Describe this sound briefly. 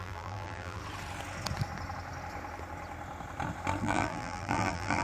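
Tractor diesel engine running steadily under load as it pulls a laser-guided land leveller through the soil.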